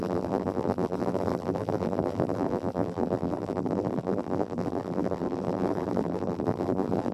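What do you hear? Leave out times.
Steady road noise of a car cruising at highway speed on a concrete freeway: tyre roar and wind rush, even throughout with no changes.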